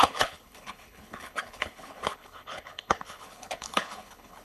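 Hands prying open the end flap of a cardboard trading-card blaster box: a scatter of short sharp clicks and scrapes of cardboard, the loudest just after the start.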